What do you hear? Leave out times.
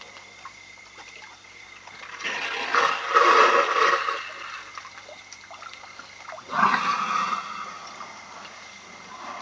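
Elephants calling to each other at close range.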